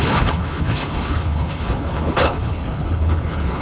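Hands rubbing on bare skin during a back massage, with a single sharp crack a little over halfway through as the back muscles are worked, over a steady low background hum.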